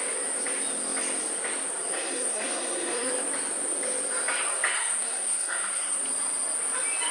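Insects buzzing in one steady high-pitched tone, with short bird chirps scattered through it and a single sharp tick about four and a half seconds in.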